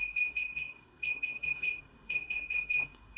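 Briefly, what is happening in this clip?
DJI Inspire 1 remote controller beeping while its firmware installs.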